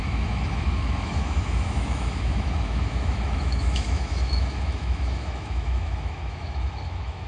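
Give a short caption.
E5 series Shinkansen train running past at speed along a concrete viaduct.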